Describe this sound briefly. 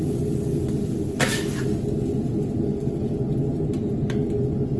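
Sausage and salami slices frying on a steel griddle plate over a charcoal grill, sizzling steadily over a low rumble. Scattered sharp clicks and scrapes of metal against the plate come about a dozen times as the meat is handled.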